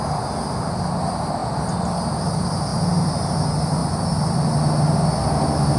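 Steady background hum with a faint, even high-pitched whine; no handling or tool sounds.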